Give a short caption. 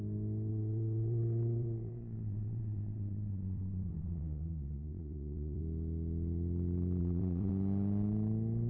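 Suzuki B-King's inline-four engine pulling the motorcycle up a winding road.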